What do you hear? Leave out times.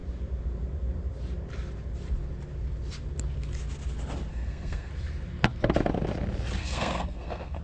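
Store room tone: a steady low hum with scattered light clicks and rustles of handling.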